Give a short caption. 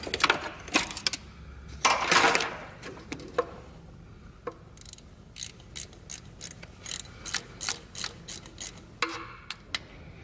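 Hand ratchet wrench clicking as a bolt is worked loose.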